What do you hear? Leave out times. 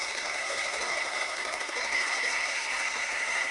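Scale radio-controlled dump truck running and crawling slowly through loose dirt.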